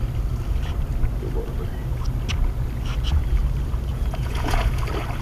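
Steady low rumble with scattered light ticks, as a topwater walking bait is twitched across the water, and a short splashy noise about four and a half seconds in.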